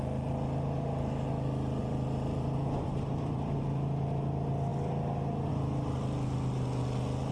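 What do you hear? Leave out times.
A combine harvester's engine running loud and close, heard from inside its cab. It is a steady drone whose pitch wavers slightly as throttle and load change.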